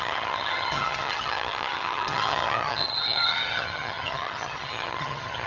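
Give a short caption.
A volleyball being hit and bouncing during rallies on an indoor court, a few sharp impacts standing out over steady chatter and calls from many players and spectators in a large, echoing hall.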